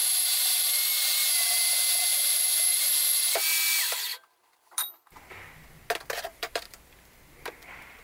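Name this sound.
band saw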